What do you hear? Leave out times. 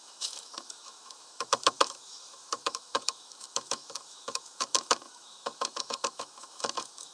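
Great tits pecking at a mesh seed feeder and its wooden stick perches: irregular quick taps and clicks, coming in flurries.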